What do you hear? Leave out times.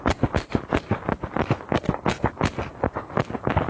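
A person biting into and chewing raw okra and other fresh vegetables.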